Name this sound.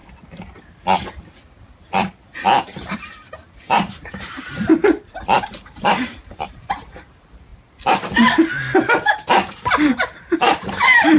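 dog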